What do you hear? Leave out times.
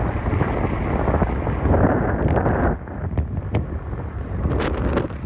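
Wind buffeting the microphone over the road noise of a vehicle moving at speed.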